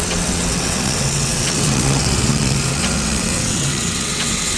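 Rotary tattoo machine running, a steady electric buzz as the needle works ink into skin.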